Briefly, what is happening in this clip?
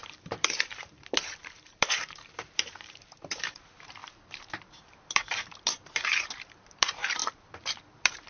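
A spoon scraping and knocking against the sides of a metal pot as raw chicken pieces in ketchup are stirred, with irregular strokes and wet squelching of the meat.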